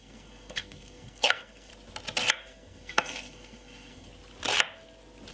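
Chef's knife chopping a white onion on a wooden cutting board: about half a dozen sharp, unevenly spaced knocks of the blade through the onion onto the board.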